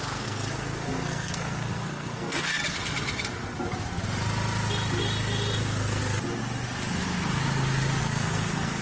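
A small motor scooter engine running steadily, then pulling away, with a brief clatter about two seconds in.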